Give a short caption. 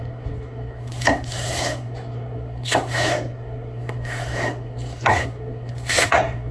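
Chef's knife cutting green onion and squash on a bamboo cutting board.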